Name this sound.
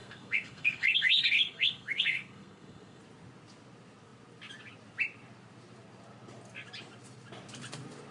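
songbird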